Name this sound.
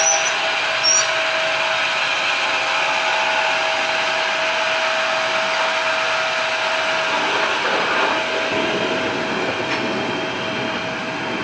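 band sawmill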